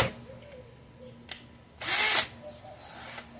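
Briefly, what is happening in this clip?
Cordless drill run in two short bursts against a car's front bumper to start a pilot hole, each a brief whine rising in pitch as the motor spins up.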